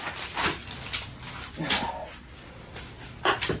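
Cured fibreglass shell crackling and snapping as it is wrenched off a foil-taped mould, with a short grunt of effort about two seconds in and a loud sharp crack near the end.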